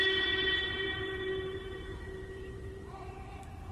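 The lingering echo of a long held note of Quran recitation dying away in a huge domed mosque hall. It fades steadily over about three seconds into a low, steady room rumble.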